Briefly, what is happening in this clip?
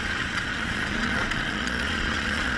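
ATV engine running steadily at trail-riding pace, its pitch wavering slightly, with scattered light ticks over the drone.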